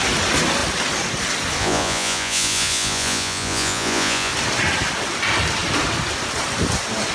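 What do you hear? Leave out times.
Storm wind rushing in through broken windows into a large room, a steady rushing noise with bangs and clatters of debris.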